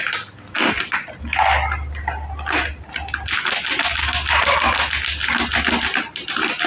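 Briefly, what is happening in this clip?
A plastic sachet of powdered milk crinkling as it is handled and emptied over a plastic cup. It makes a quick run of small crackles in spurts, with short pauses.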